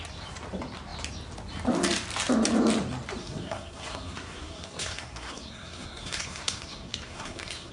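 Sheepadoodle puppies play-fighting, with a burst of puppy vocalizing lasting about a second, a little after one and a half seconds in. Light scuffling and scattered clicks run under it.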